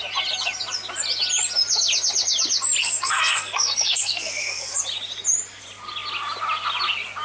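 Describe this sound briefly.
Farmyard bird sounds.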